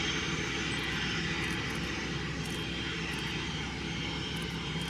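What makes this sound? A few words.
jet engine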